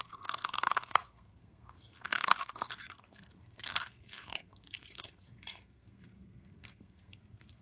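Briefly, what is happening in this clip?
A dog crunching and chewing a microwave-puffed Himalayan yak-milk cheese chew, in irregular bursts of crisp crunches.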